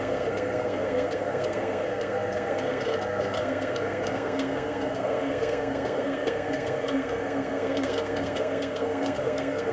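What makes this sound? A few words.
stand mixer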